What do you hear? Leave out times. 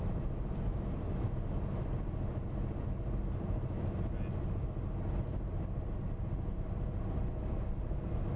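Steady low rumble of road, tyre and engine noise heard from inside a car cruising at highway speed.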